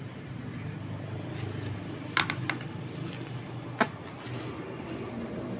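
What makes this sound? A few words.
background rumble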